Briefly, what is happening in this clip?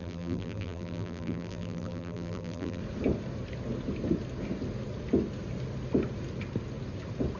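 Starch-coated chicken pieces deep-frying in a large wok of hot oil.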